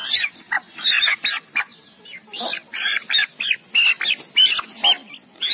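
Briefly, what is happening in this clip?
Young Aseel hens pecking rice from a steel bowl and clucking.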